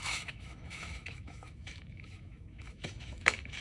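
Gloved hands handling a sheet-metal siren bracket with a bolt set in it: faint scraping and rustling, with a sharp click about three and a half seconds in.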